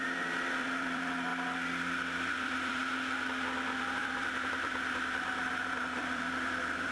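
Bellanca Super Decathlon's four-cylinder Lycoming engine and propeller running at flight power, heard from outside on the wing with the rush of air over the microphone. It is a steady drone whose pitch rises slightly about half a second in, then eases down slowly.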